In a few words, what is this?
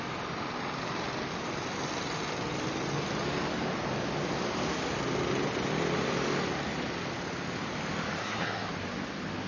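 background noise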